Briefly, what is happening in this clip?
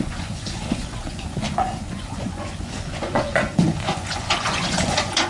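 Scattered footsteps and knocks on a wooden floor, with small handling noises.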